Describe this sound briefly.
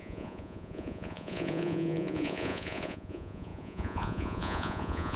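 Plastic sweets bag crinkling and rustling in bursts as a hand rummages in it.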